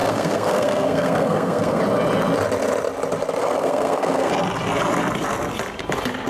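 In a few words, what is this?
skateboard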